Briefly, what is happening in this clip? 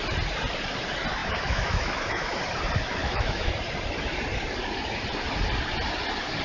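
Steady rushing of Shiraito Falls: many thin streams of water pouring down a wide cliff face into the rocky river below.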